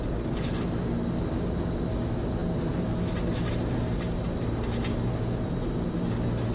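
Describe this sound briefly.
Electric train on the Schynige Platte rack railway descending the mountain: a steady hum of motors and rack gearing over a low drone, with clicks from the wheels and track now and then.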